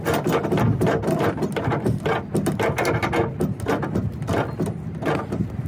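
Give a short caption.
Metal clinking and scraping as threaded black gas pipe and iron fittings are handled and screwed together by hand.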